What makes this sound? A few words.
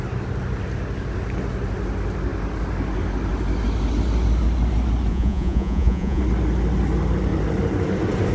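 engine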